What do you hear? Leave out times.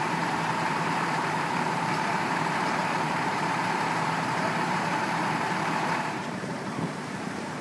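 Fire truck's diesel engine running steadily.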